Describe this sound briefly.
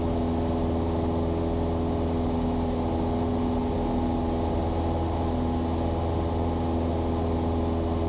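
Cessna 172's piston engine and propeller droning steadily, heard inside the cabin as a loud, even hum with a few steady tones above it.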